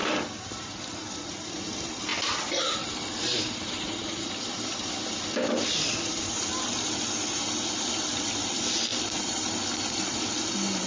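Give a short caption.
Wooden spatula stirring and scraping in a nonstick pan of simmering creamy paneer gravy, over a steady soft sizzle. Several short knocks and scrapes of the spatula against the pan.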